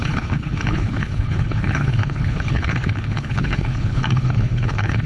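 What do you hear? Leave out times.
Unimog 404 fire engine's petrol straight-six engine running under load while driving, heard inside the cab, with the cab rattling.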